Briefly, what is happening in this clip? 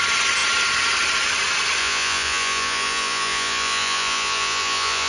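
Cordless drill spinning a cedar arrow shaft while 100-grit garnet sandpaper rubs along it with light pressure: a steady motor whine under the continuous hiss of sanding, smoothing the shaft round.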